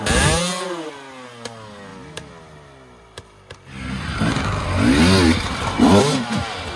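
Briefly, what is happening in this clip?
Enduro dirt bike engine revving in bursts, its pitch rising and falling.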